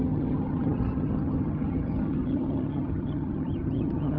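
Steady low drone of a formation of airplanes flying over and banking away, with wind rumbling on the microphone.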